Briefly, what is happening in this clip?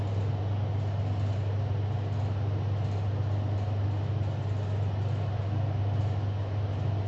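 KONE MiniSpace traction elevator descending at speed, heard from inside the car: a steady low hum over an even rushing noise.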